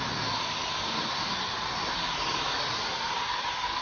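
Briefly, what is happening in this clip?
Garden-hose spray lance jetting plain water onto a car's bodywork, a steady hiss of spray and spattering water.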